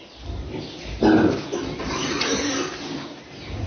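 Young wild boar gilts grunting: a louder grunt about a second in, then lower grunting for about two seconds.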